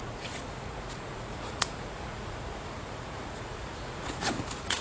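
A canvas backpack being fastened by hand: faint fabric rustling and strap handling, with one sharp click a little under two seconds in. Toward the end come a few quick scuffs and clicks, over a steady quiet background hiss.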